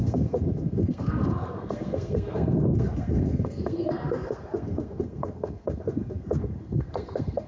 Soundscapes > Urban
Teufelsberg hollow frame
knocking my knuckles on the frame of one of the Teufelsberg domes in a rhythmic manner
dome, germany, hollow, knock, knocking, knuckles